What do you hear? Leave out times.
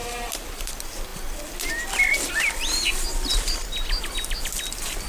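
Birds chirping outdoors over leaves rustling and snapping as they are picked by hand, with a low hum underneath.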